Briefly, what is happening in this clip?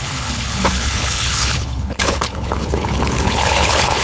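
Garden hose water spraying onto grass.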